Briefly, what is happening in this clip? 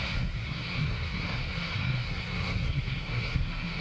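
Racing powerboat running at steady high speed: an unbroken low engine drone, with wind buffeting the onboard microphone and the hull rushing through spray.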